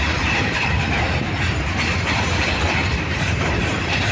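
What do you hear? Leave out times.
Long freight train of covered hopper wagons rolling past: a steady rumble of steel wheels on rail with repeated clicks as they cross the rail joints.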